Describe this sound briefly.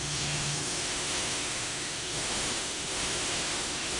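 Pressure washer jet spraying water onto a paved driveway: a steady hiss.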